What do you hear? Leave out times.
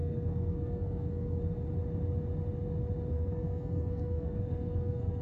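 Airbus A320 cabin noise: a loud, steady drone of engines and airflow, with a steady humming tone over a deep rumble.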